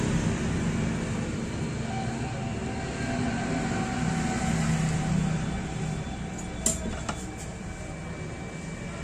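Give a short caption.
Steady low background hum.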